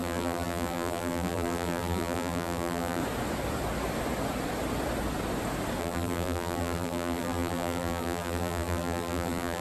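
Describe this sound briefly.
Fast river rapids rushing steadily over rocks, a constant even roar of whitewater.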